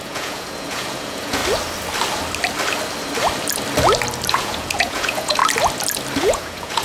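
Water dripping and bubbling: a run of small plinks and bloops, each rising quickly in pitch, growing denser from about one and a half seconds in.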